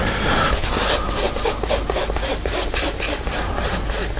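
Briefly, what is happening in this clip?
Hands rubbing and smoothing acetate fabric covering down onto a balsa model-plane frame, working it into wet PVA glue.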